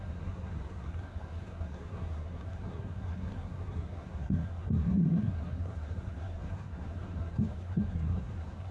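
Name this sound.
dragster engine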